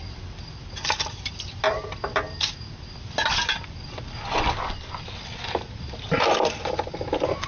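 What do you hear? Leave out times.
Irregular metal clinks and clanks of hand tools and bolts being handled during work on a car's rear differential.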